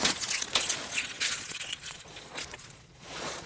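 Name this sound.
handling noise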